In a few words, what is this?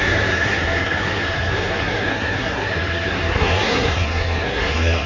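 motorcycle engine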